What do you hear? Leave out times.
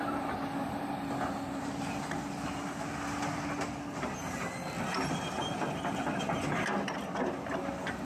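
Komatsu hydraulic excavator's diesel engine running with a steady hydraulic whine as its grapple picks scrap metal off a trailer. Several sharp metal clanks and crashes come from the scrap.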